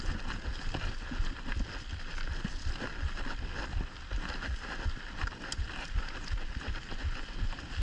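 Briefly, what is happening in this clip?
Mountain bike riding over a dirt singletrack: steady tyre noise on dirt and dry leaf litter with frequent small rattles and knocks from the bike over bumps, under a low wind rumble.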